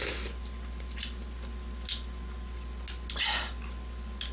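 A person slurping ramen noodles off a spoon in one short hissing slurp, then chewing with a few wet clicks of the mouth and a short breathy sound about three and a half seconds in.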